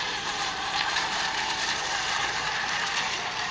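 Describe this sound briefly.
Several electric ECO MINI class RC racing boats running at speed together, a steady high motor-and-propeller whine with some hiss.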